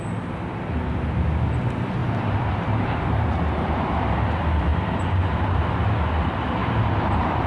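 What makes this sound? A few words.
traffic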